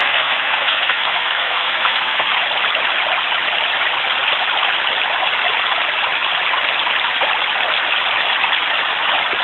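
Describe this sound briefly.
Shallow creek running over a rocky bed, a steady babble of water over stones.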